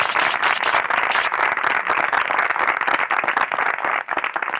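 Audience applauding, a dense patter of many hands clapping that thins out and dies down near the end.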